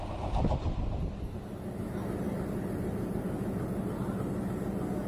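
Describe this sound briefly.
A WAP-4 electric locomotive hauling an express sounds its air horn as it approaches on the next track: two blasts.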